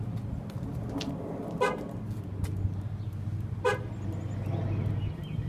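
Pickup truck's horn giving short chirps as the key fob remote is pressed, three times about two seconds apart, over a steady low hum.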